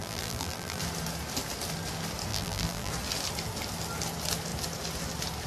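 Homemade purple slime packed with polystyrene foam beads being squeezed and kneaded in gloved hands: a dense, irregular stream of small crackles and pops. A low steady hum runs underneath.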